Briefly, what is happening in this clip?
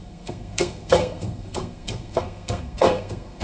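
A stone pestle knocking in a stone mortar as it pounds freshly cut coriander leaves.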